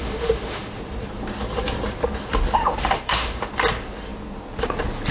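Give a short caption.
A small plastic bottle being handled in the fingers: scattered light clicks and taps.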